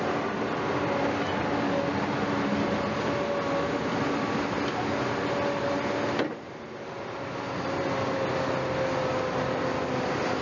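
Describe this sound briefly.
Caterpillar 390F tracked excavator travelling over rubble: its Cat C18 diesel engine runs steadily while the steel tracks clank and squeal.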